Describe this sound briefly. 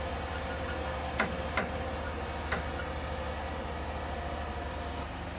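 Small crawler bulldozer's engine running steadily as it pushes sand.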